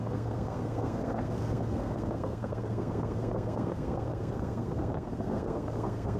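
Yamaha UF-20 fishing boat underway: its engine holds a steady low drone under heavy wind buffeting on the microphone.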